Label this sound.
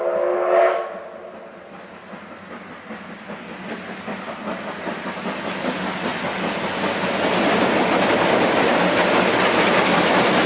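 steam train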